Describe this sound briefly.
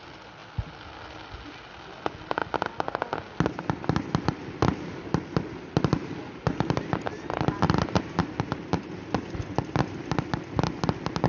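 Fireworks display.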